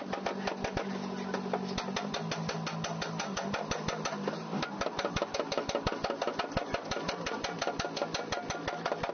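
Flat hand file worked rapidly over body filler on a car's steel front fender, a steady run of short scraping strokes, several a second.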